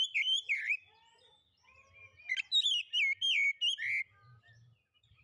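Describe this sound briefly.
Oriental magpie-robin (kacer) singing.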